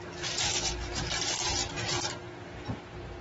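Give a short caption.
Plastic bread bag crinkling in several short spells of handling while thick slices of bread are pulled out of it.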